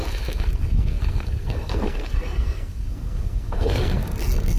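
Hooked redfish thrashing and splashing at the surface beside a kayak, in short irregular splashes over a low rumble of wind on the microphone.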